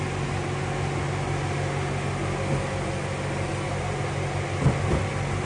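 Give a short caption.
A steady engine-like machine drone inside a steel shipping container, with a few dull thumps from cardboard cartons being handled and set down.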